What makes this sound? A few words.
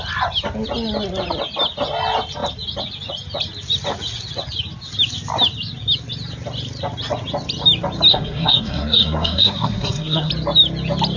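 chick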